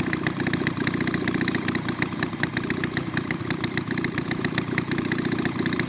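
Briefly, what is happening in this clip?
Valach 210 engine of a large-scale CARF Models Fly Baby radio-controlled plane running on the ground with its propeller turning.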